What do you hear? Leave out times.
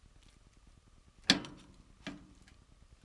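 Seasoned pork chops sizzling on a hot gas grill's grate as they are laid down with metal tongs, with scattered sharp clicks and knocks of tongs on the grate, two of them loud.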